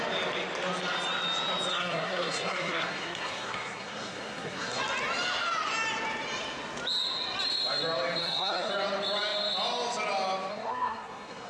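Voices and shouting from the crowd and skaters echo in a large hall. About two-thirds of the way through, a referee's whistle gives several short, shrill blasts, the signal that ends the jam.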